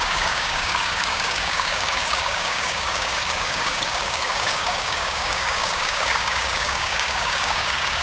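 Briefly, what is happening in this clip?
Water flowing steadily, an even rushing and trickling like a small stream or a channel running through rice fields.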